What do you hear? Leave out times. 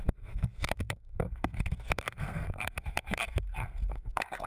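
Water splashing and sloshing with irregular knocks, loud and choppy.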